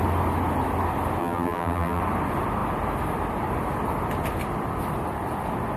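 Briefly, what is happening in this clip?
Steady low rumble of a vehicle in motion.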